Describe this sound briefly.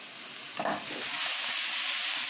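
Carrots, green beans and onions stir-frying in oil in a nonstick wok, with chopped garlic and ginger just added.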